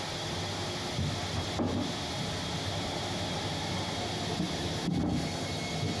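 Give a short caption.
Large band saw running steadily as its blade cuts through a log round.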